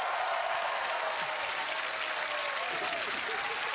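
Studio audience applauding, with a few whooping voices rising and falling above the clapping.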